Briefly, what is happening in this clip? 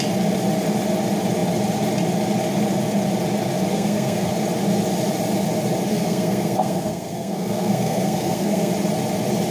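Kitchen range hood exhaust fan running with a steady hum and rush of air, with a few faint clinks of a fork and wooden spoon in the cooking pot.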